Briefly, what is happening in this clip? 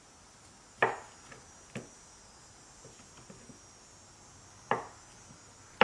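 Large kitchen knife cutting through a thin, crisp socca (chickpea flatbread) and knocking down on a wooden cutting board: four sharp knocks.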